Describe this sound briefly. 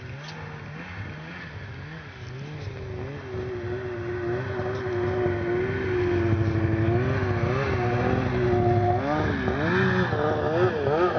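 Snowmobile engine revving up and down as the sled runs over snow drifts, its pitch rising and falling over and over.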